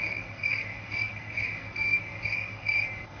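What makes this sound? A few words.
insect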